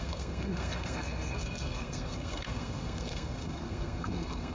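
Raw cow tripe being cut with a knife and handled over a plastic bucket: a few faint, sharp clicks and taps with quiet gaps between them.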